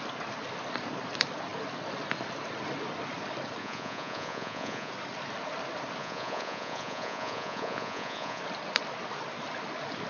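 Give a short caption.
Wood campfire burning, a steady rushing hiss under a handful of sharp pops and cracks from the burning wood.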